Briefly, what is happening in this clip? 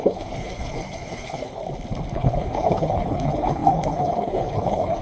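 Scuba diver's regulator breathing underwater.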